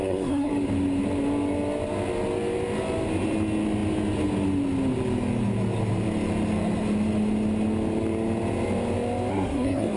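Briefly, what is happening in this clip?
BMW E36 M3's 3.0-litre straight-six engine heard from inside the cabin under hard track driving.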